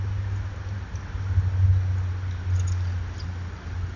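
Low rumbling and bumping on the microphone, swelling in the middle, with a few faint high ticks about three seconds in.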